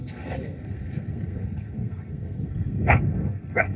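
A man's voice saying "ja, ja" and, near the end, "ja" again, over a steady low rumble.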